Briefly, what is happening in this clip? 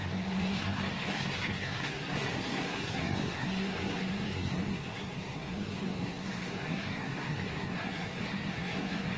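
Rice combine harvester's diesel engine running steadily at working speed.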